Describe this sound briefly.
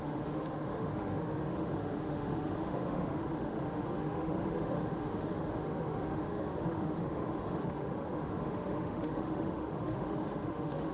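Steady road noise heard from inside a car's cabin while driving at a constant speed on a paved highway: engine hum and tyre noise, with no change in pace.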